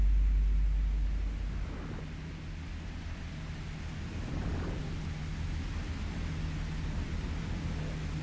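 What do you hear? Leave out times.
Steady rushing noise, like a hiss, that slowly grows louder.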